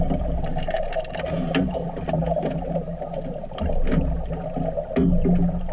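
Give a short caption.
Muffled underwater sound of a scuba diver fitting metal cross-brace tubes to a staging leg.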